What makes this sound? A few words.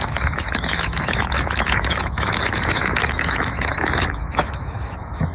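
packaging bag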